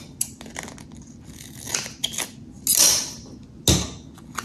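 Scissors cutting a small piece of duct tape, with light crackling of the tape as it is handled; a sharp snip about two and a half seconds in is the loudest sound, followed by another sharp click about a second later.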